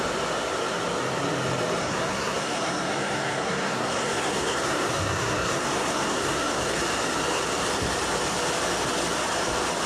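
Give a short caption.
Handheld hair dryer running steadily.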